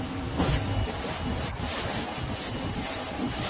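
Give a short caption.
Pressure washer spraying water onto a car's paint, rinsing off the foam.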